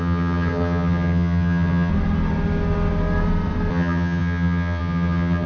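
Takeuchi excavator's diesel engine and hydraulics running steadily under load, heard from inside the cab as the bucket digs into dirt.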